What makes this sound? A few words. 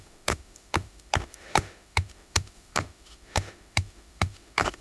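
wood on stone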